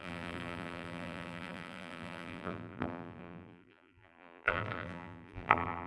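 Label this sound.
sewing machine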